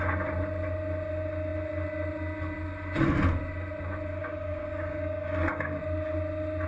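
Steady low mechanical hum with a constant droning tone, and a brief louder clatter about three seconds in; it cuts off suddenly near the end.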